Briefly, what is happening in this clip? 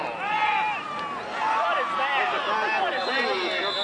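Spectators near the microphone talking and calling out over one another.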